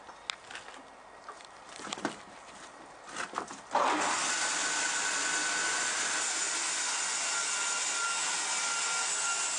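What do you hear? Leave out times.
Jonsered electric band sawmill cutting a board from a beam.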